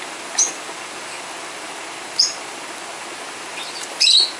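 Peach-faced lovebird giving short, high chirps: two brief single chirps, then a louder cluster of chirps near the end.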